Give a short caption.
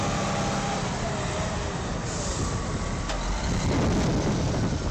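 Heavy gin-pole truck's diesel engine running and revving under load as the truck pulls its trailer forward.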